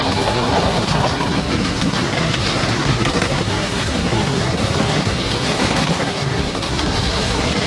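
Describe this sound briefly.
Tornado wind blowing hard around a car, heard from inside the cabin, with a constant rapid rattle of flying debris striking the car's body and windows.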